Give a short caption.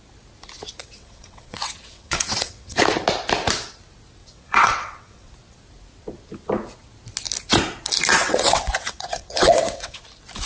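Thick glitter slime being pulled out of a plastic container and handled into a glass dish: irregular sticky crackling and tearing sounds, with a few sharp clicks and pops.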